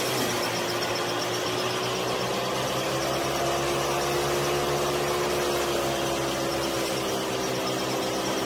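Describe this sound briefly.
Small electric motor of a miniature wheat thresher running steadily with a pitched hum, its pitch dipping and recovering several times.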